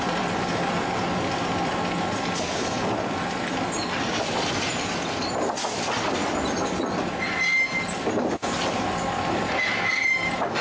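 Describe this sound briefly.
Sawmill chain transfer conveyors running under a load of boards: a steady, loud metallic clatter of chains and machinery. Three short, high metal squeals cut through it.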